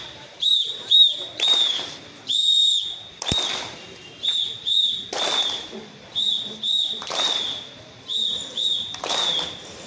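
A drill whistle blown in a steady rhythm of short and longer shrill blasts, calling the counts for a group physical exercise drill.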